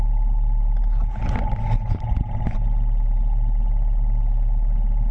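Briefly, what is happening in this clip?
Polaris RZR side-by-side engine running steadily under way, heard from inside the open cab as a constant low drone with a steady whine.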